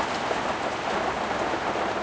pluie-grenier
Rain on the roof of my attic
Pluis sur les tuiles de mon grenier
pluie, storm, attic